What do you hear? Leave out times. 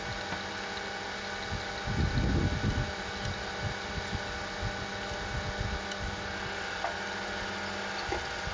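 Hand tools clicking and knocking on the metal air-line fittings of a Mercedes-Benz Actros truck's air compressor as they are tightened.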